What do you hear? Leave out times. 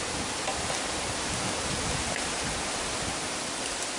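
Wood fire crackling in a cooking stove: a handful of sharp, irregularly spaced pops over a steady hiss.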